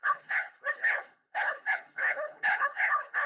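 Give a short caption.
Kelpie puppies yapping at sheep.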